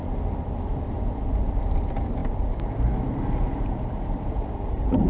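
A vehicle driving slowly, heard from inside the cab: a steady low engine and road rumble with faint scattered ticks, and a short louder sound near the end.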